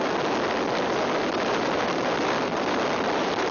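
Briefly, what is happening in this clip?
Steady wind roar on the microphone of a moving BMW F650 motorcycle, with the bike's engine running under it at an even speed.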